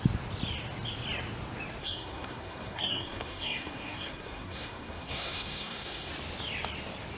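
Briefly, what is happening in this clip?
Birds calling with short, falling chirps scattered throughout, over faint background hiss.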